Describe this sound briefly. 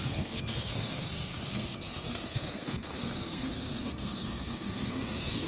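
Spray gun hissing steadily as it sprays acrylic resin coating onto roof tiles, with many brief momentary breaks in the spray. A lower rumbling layer comes and goes underneath.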